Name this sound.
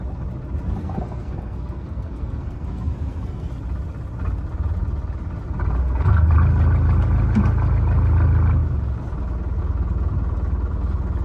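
boat engine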